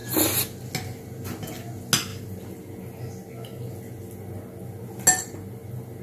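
Metal spoon and fork scraping and clinking against a ceramic bowl as food is scooped, with a few sharp clinks, over a steady low hum.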